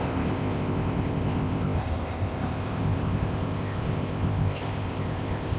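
Steady low rumble of distant city traffic heard from a high-rise, with a brief faint high tone about two seconds in.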